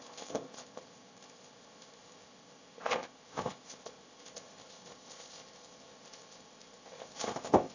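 A kitten's paws thudding and pattering on a carpeted floor as it jumps, lands and scampers. The sound comes in three short bursts of quick soft thumps, the loudest near the end.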